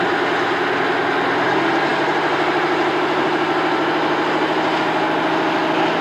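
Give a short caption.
A large engine running steadily at a constant speed, with an even hum.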